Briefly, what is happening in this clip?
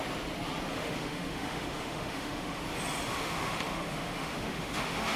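Stationary steam engines running together, a steady mechanical rumble filling the shed.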